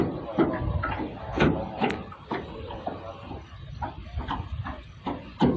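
Light knocks and clicks around a small wooden boat on the water, irregular, about two a second.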